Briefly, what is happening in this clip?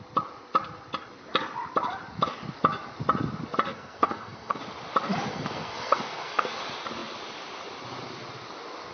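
Northern elephant seal calling with its head raised.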